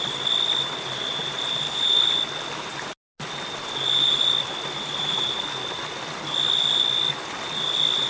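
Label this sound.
crickets and river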